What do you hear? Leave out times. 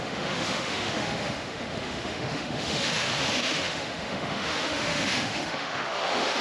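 Water rushing and splashing along the hull of a sailing yacht moving fast under sail, with wind buffeting the microphone.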